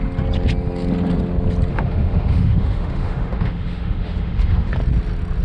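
Wind buffeting the microphone and water moving against a small boat's hull, with a steady whine of several tones that fades near the end and a few sharp clicks.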